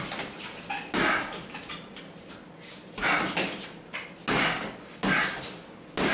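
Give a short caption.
Boxing gloves punching a hanging heavy bag.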